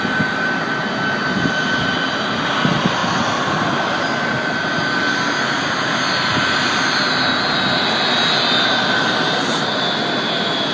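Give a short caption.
Boeing 757-200's jet engines running at taxi power: a steady rush of engine noise with a held whine and higher tones that slowly fall.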